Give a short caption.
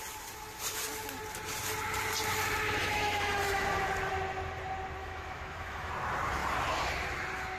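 A distant engine drone.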